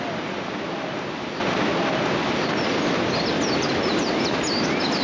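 Steady rushing of a river and the surf at its mouth, stepping up in level about one and a half seconds in. From about two and a half seconds in, a bird chirps a quick run of short, high notes over it.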